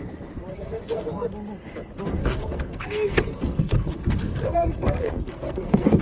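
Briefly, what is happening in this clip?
Indistinct voice sounds without clear words over the steady rumble of sea and boat noise. Scattered sharp knocks run throughout as the rod and reel are worked against a hooked fish.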